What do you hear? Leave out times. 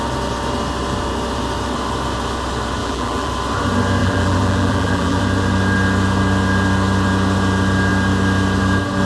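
Tormach 770MX CNC mill running its first pass of a roughing program at a deliberately conservative feed: spindle and axis drives hum steadily while a flood-cooled end mill cuts an aluminum block held out in a MicroARC 4 rotary fourth axis.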